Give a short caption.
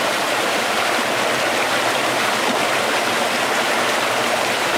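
Stream flowing: a steady, even rush of running water.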